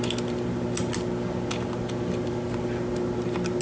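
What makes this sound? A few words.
lock pick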